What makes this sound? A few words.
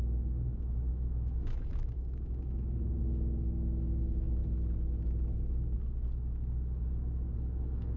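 pickup truck engine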